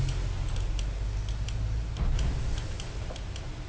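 Scattered light clicks and taps of laptop keys and trackpad, at irregular spacing, over a low steady room hum.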